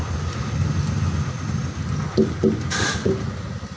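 A truck's diesel engine idling with a steady low rumble. About halfway through come several sharp knocks, each with a short ringing note, and a brief hiss. The knocks fit truck tyres being struck with a metal hook, a check whose sound shows whether a tyre is low on air.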